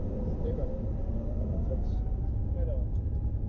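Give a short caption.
Inside the cockpit of an Airbus A350 rolling on the runway for an automatic take-off: a loud, steady low rumble of the engines and the run along the runway, with faint voices over it.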